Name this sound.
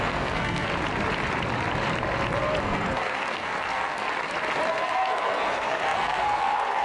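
audience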